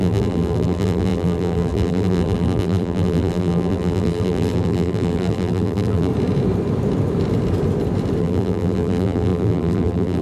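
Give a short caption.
Steady cabin noise of an Embraer 195 taxiing at low thrust: a constant low rumble from its General Electric CF34-10E turbofans and the rolling airframe, with a faint steady whine above it.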